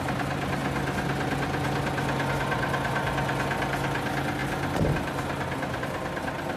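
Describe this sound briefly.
Hino Profia heavy truck's diesel engine idling steadily, swelling and easing slightly in level.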